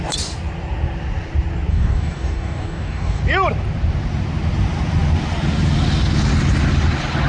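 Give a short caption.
A golf driver striking a ball off the tee.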